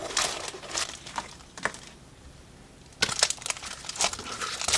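Packaging being handled while unpacking stationery from a cardboard box: scattered rustling and handling noises, a short quiet pause, then denser crinkling of plastic wrap from about two and a half seconds in.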